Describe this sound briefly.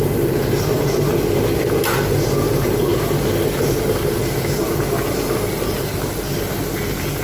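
Pot of cauliflower florets boiling hard, a steady bubbling.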